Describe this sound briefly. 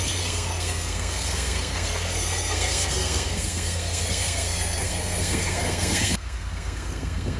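Heavy dump truck diesel engines running with a deep, steady rumble while a raised bed tips out a load of soil and rock.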